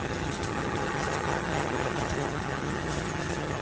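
Steady outdoor street background noise with a low rumble of traffic, heavier in the first half.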